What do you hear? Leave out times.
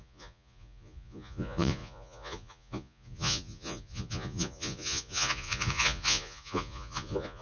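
Plastic shrink-wrap on a card deck being slit and peeled off. A few sharp snaps come first.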